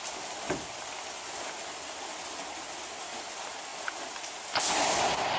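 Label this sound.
rifle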